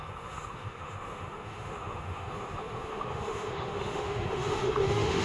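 WDM-3A diesel-electric locomotive, with its ALCO 251 V16 engine, approaching with an express train: a steady engine buzz and train noise growing steadily louder as it nears. The sound cuts off abruptly just before the end.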